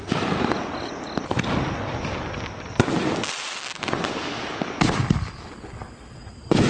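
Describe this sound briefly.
4-inch canister firework shells going off in a steady sequence.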